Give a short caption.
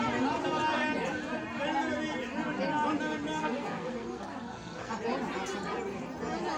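Several voices talking at once, a busy, continuous mix of chatter.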